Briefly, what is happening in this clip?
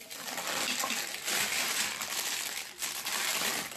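Thin clear plastic bag crinkling and rustling as it is pulled open and peeled off a silicone mitt.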